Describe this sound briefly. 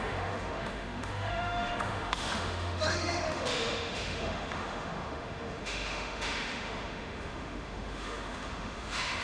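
Table tennis balls being hit back and forth in doubles rallies: a run of sharp clicks as the ball strikes the paddles and bounces on the table, pausing between points.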